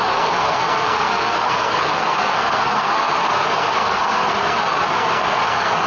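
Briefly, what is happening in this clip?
A shallow mountain stream rushing steadily over rocks.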